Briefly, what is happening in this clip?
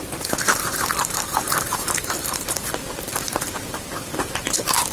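A person chewing and crunching worms.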